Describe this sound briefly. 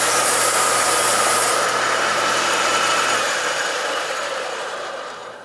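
Metal lathe running with emery cloth rubbing on the spinning steel shaft to polish it: a steady harsh hiss over a low hum.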